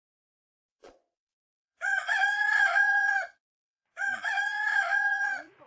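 Rooster crowing twice, two near-identical loud crows about a second and a half long each, after a brief faint swish about a second in.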